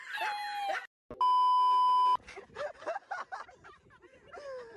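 A man's laughter ends about a second in, then a loud, steady censor bleep tone sounds for about a second; faint voices and clicks follow.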